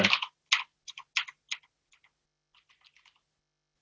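Typing on a computer keyboard: about half a dozen keystrokes at an uneven pace, entering words into form fields, then a few fainter keystrokes about three seconds in.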